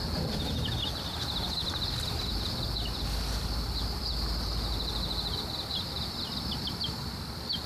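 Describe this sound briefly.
Insects chirping in a steady, high, pulsing trill.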